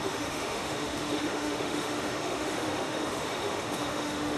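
Steady machine hum and hiss, unchanging throughout, with a faint low tone held under it.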